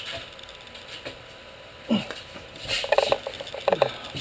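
Workshop handling noises from work on a glued plywood panel: a single knock about two seconds in, then two short bursts of quick clicks and rattles about a second apart.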